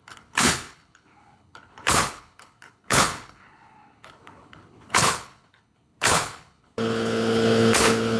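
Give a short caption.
Pneumatic framing nailer driving nails into a laminated 2x12 wood beam overhead.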